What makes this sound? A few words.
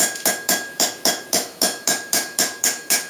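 hammer on anvil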